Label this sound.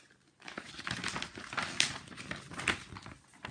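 paper packaging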